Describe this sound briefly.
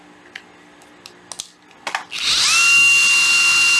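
Hilti SID 14-A 14.4 V brushless cordless impact driver run with no load. After a few light handling clicks.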